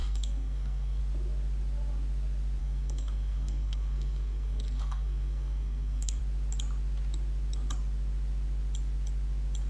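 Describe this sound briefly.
Scattered clicks of a computer mouse over a steady low electrical hum.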